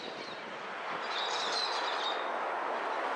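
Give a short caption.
A vehicle passing by.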